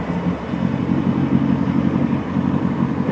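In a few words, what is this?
vehicle engine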